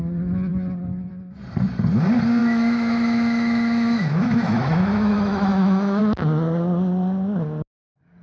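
Rally car engines in quick succession. A car runs at steady revs, then a much louder engine is held at high revs, dips briefly about halfway and climbs again, with a sharp crack a couple of seconds later. The sound cuts off abruptly near the end and a fainter engine follows.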